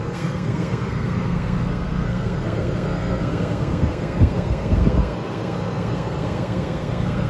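R-410A air-conditioner condensing unit running just after start-up: a steady low hum of the compressor and outdoor fan, with a couple of brief low thumps about four and a half and five seconds in.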